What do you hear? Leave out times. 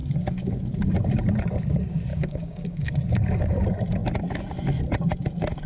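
Scuba diver's breathing heard underwater through the camera housing.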